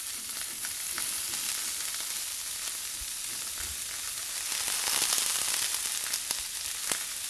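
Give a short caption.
Marinated head-on shrimps sizzling in olive oil on a hot cast iron griddle, cooking on its residual heat with the burner switched off.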